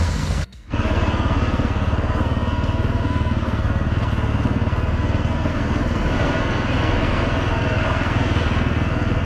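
Motorcycle engine running steadily while riding, cut off briefly for a moment about half a second in before resuming.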